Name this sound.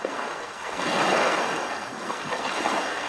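camera shutter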